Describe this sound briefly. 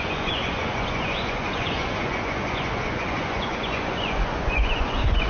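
Forest ambience: small birds chirping and trilling in many short calls over a faint steady hiss.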